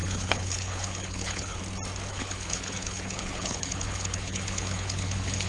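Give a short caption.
Mountain bike ridden along a dirt singletrack, heard from a chest-mounted camera: steady rolling noise from the tyres and wind on the microphone, with small rattles and ticks from the bike and a steady low hum throughout.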